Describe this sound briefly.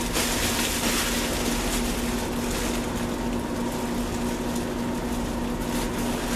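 Crumpled plastic sheet crinkling and crackling as it is pressed and worked against wet spray paint on a canvas, lifting paint into texture.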